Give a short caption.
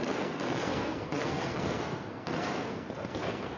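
Fireworks display: a loud, unbroken volley of firework bursts and crackling, the bangs coming thick and fast.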